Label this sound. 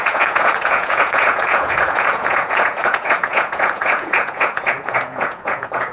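applause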